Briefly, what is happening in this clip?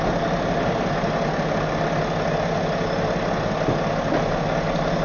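BMW 7 Series engine running at idle as the car creeps forward at walking pace under Remote Control Parking, with no one inside.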